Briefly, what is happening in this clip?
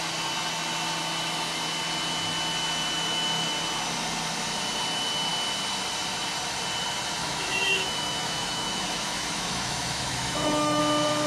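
CNC wood router running: a steady whine from the spindle over a hiss.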